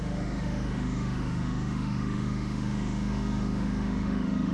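An engine running steadily at idle, a constant low hum with an even drone.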